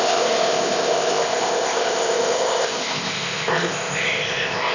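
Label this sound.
diesel truck engine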